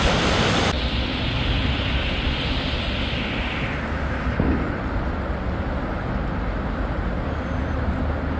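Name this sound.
river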